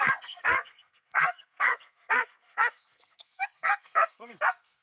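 Dog barking in a quick series of about ten short, high barks, roughly two a second, that stop near the end.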